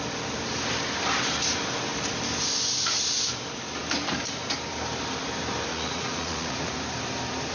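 Industrial machinery running steadily with a low hum and hiss, broken about two and a half seconds in by a burst of air hiss lasting under a second, followed by a couple of sharp clicks.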